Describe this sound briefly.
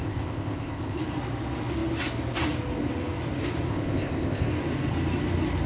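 Hotteok pancakes frying in oil on a flat metal griddle, a steady hiss over a constant low rumble.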